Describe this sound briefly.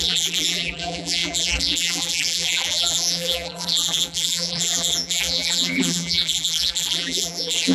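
House sparrows chirping.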